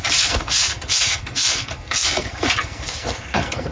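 Trigger spray bottle squirting water in about five quick hissing bursts, then a couple of fainter ones, misting the thick layer of seeds sown on kitchen roll in a microleaf tray.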